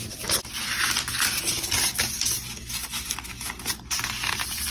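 A sheet of paper being folded and creased flat by hand: faint rustling with a few short, sharper crinkles.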